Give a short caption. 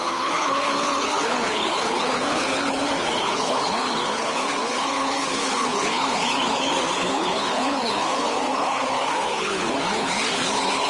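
Several 1:5-scale petrol RC cars racing together. Their small two-stroke engines are revving up and down, many overlapping pitches rising and falling at once.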